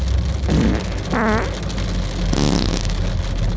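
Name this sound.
windshield wiper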